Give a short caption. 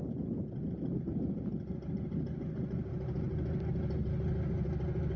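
Mitsubishi 4D31 four-cylinder diesel inboard of a wooden cargo boat running steadily under way.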